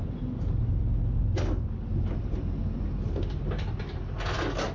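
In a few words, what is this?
metal clanking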